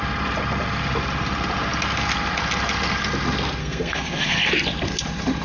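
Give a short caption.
Boat motor running steadily while the boat trolls, a continuous low drone with a few faint clicks and knocks on board.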